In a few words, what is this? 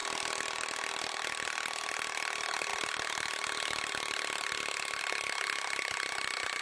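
impact wrench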